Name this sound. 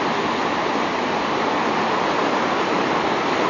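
surf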